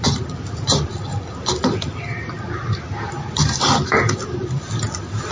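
Hands rubbing oil over a ball of kneaded maida dough in a plastic bowl: faint, scattered soft taps and rubbing, one a little louder about three and a half seconds in.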